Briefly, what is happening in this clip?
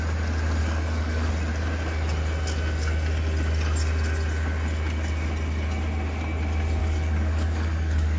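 Heavy diesel engines running steadily, from a crawler bulldozer and a dump truck working earth, with a deep continuous rumble.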